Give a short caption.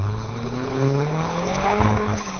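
Offroad race car's engine heard from inside the cab, revving up and dropping back again and again through gear changes.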